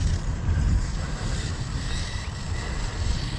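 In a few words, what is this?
dog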